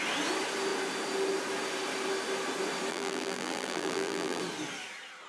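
Leaf blower switched on and spinning up, its whine rising in pitch, then running steadily with a loud rush of air before winding down about four and a half seconds in.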